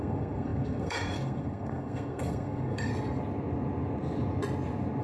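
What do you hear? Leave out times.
Cutlery clinking against dishes a handful of times.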